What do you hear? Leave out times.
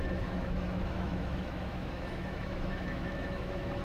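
Diesel engine of a state transport bus running steadily at cruising speed, heard from inside the driver's cab.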